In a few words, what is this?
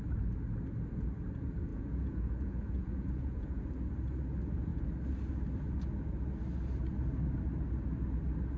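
car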